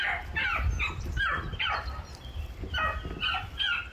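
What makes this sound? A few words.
animal calls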